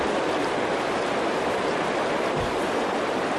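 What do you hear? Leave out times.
A shallow river flowing steadily.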